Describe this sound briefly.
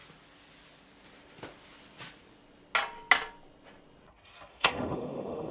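A square metal griddle pan set down on a gas stove with two ringing metal clanks.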